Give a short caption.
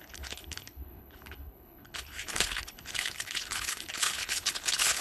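Clear plastic packaging of an embroidery kit crinkling as hands open and handle it.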